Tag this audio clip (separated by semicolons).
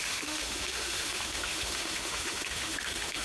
fountain; water; field-recording